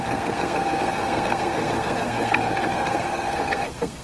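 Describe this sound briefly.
Husqvarna Viking Platinum 770 computerised sewing machine sewing a programmed line of lettering.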